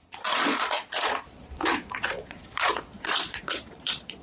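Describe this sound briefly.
Close-up food-prep handling sounds: crisp rustles, crinkles and light taps as cooked potato and carrot pieces are laid into a foil-lined air fryer basket.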